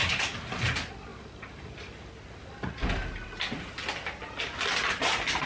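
Small refrigerator being rummaged in and shut: knocks as items are moved inside, the door closing with a low thump about three seconds in, then a run of light clicks and handling noises.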